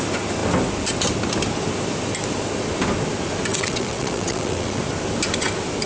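Steady background hum of a commercial kitchen, with scattered light clinks and taps of crockery and utensils as potatoes are moved from a metal pan into a small china bowl.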